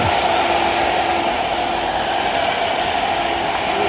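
Steady whirring hiss of running machinery, with a faint low hum that comes and goes.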